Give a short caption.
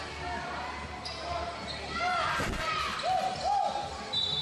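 Basketball being bounced and several short sneaker squeaks on a hardwood gym floor during play, with voices of players and spectators echoing in the hall.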